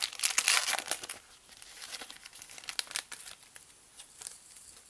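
Foil wrapper of a trading-card pack being torn open and crinkled, loudest in the first second and a half, then a few fainter crinkles.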